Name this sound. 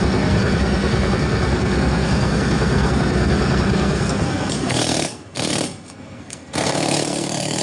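pneumatic hammer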